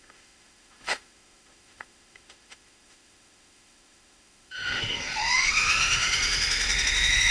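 Align T-REX 450 electric RC helicopter's motor and drive gears spooling up. Starting about four and a half seconds in, a whine rises steadily in pitch as the rotor comes up to speed. Before that there is only a faint hiss with a few small clicks, one sharper click about half a second in.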